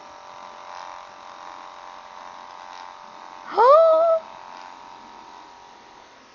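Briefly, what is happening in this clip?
Liveryman electric horse clippers running with a steady buzzing hum as the blades shave through a pony's thick winter coat.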